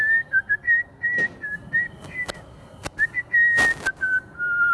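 A person whistling a wandering tune in short notes, each a single clear tone, with a few sharp clicks and a brief burst of noise about three and a half seconds in.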